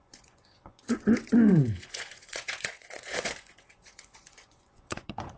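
A man clears his throat loudly about half a second in, then baseball card pack wrappers crinkle and tear as cards are handled, with a couple of sharp clicks near the end.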